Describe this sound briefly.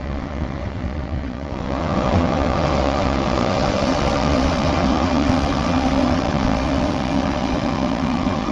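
Frecciarossa ETR500 high-speed electric train pulling away from the platform. Its steady electric drive hum and running noise fade slowly as it recedes.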